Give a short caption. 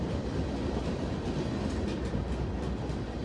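Empty wind-turbine flatcars of a CN freight train rolling past, a steady rumble and rattle of wheels on rail with scattered clicks.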